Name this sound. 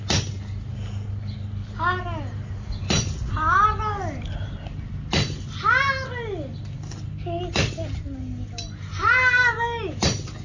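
machete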